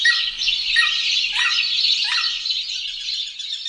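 Birdsong: a dense chatter of high chirps, with a repeated call that falls in pitch sounding four times in the first two and a half seconds.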